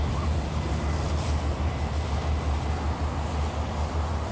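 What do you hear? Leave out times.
Heavy diesel trucks going by in road traffic.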